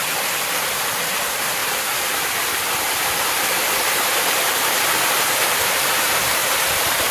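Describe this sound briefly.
Water rushing down a narrow stone-stepped channel in a small cascade.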